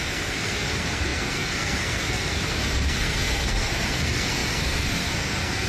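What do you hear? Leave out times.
Sea surf breaking and washing around rocks below a cliff, a steady rush of water, with wind buffeting the microphone in uneven low gusts.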